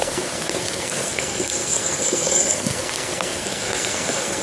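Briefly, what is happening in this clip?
Rain pattering and dripping in a spruce wood, with scattered sharp clicks of drops landing close to the microphone.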